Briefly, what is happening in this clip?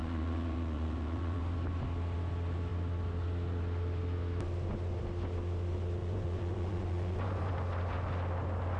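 Outboard motor on a small aluminum boat running steadily under way.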